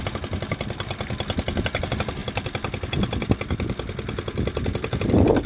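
Engine-driven diving air compressor running with a rapid, even beat, supplying breathing air through the divers' hoses. A splash comes near the end as a diver drops into the water.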